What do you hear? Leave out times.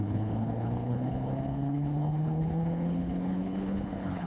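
Stock exhaust of a 2013 Subaru BRZ's 2.0-litre flat-four, heard right at the tailpipe, pulling through several accelerations. The engine note climbs steadily and drops back at each gear change.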